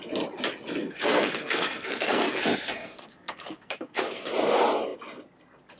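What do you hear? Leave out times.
Foam packing blocks rubbing, squeaking and scraping as a heavy quilting machine is worked free of them and lifted out, with scattered knocks.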